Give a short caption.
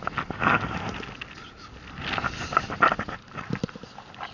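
Wind buffeting the microphone and water moving around a small inflatable boat, swelling into several loud gusts.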